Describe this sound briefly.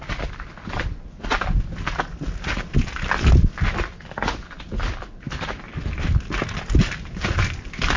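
Footsteps of people walking at a steady pace over packed snow and ice on a footbridge, with a few louder low thumps scattered through.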